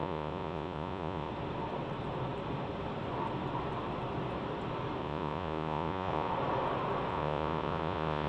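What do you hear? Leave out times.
Train running at speed, heard from inside the carriage as a steady rumble of wheels and rushing air.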